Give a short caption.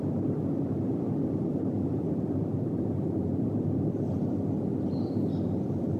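A steady, loud, low rumbling noise outdoors with no clear pitch.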